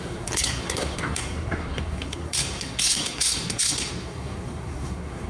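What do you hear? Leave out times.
Socket ratchet clicking in short bursts as a bolt on a car engine is turned.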